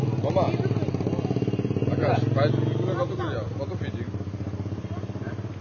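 A motorcycle engine running steadily at low revs, growing fainter in the second half, with faint voices nearby.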